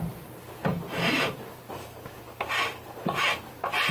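Metal hand file scraping along a bare wooden walking stick shaft in about six uneven strokes, the first the loudest.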